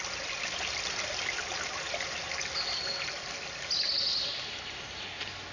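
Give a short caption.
Small woodland brook babbling and splashing over rocks in a little cascade, a steady rush of water with fine splashy detail.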